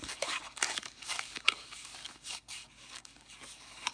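A cardboard box being opened by hand: a run of short, irregular scrapes and tears as its flaps are pulled apart.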